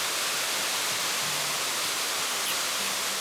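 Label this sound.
waterfall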